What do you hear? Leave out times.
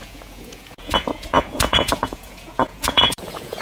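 Stone roller knocking and grinding on a flat stone grinding slab (ammi kal).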